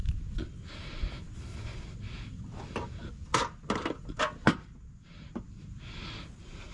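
PVC conduit knocking and scraping against an electric PVC conduit heater as it is handled, with a cluster of sharp knocks about three and a half to four and a half seconds in, over a steady low rumble.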